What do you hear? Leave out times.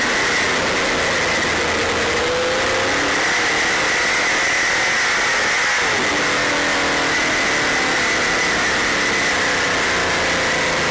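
Super late model dirt race car's V8 engine, heard very loud from a camera mounted on the car.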